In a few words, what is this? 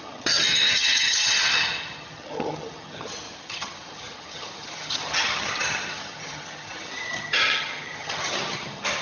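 weight plates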